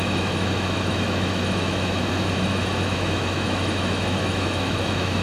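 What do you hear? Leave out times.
Light propeller aircraft's engine and propeller droning steadily in cruise, heard from inside the cabin: a constant low hum with a fainter tone an octave above it.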